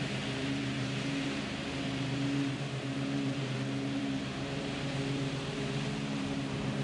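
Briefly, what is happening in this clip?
Zero-turn riding mower's engine running steadily while mowing, one even pitched engine note.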